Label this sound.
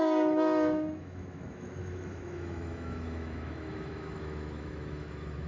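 locomotive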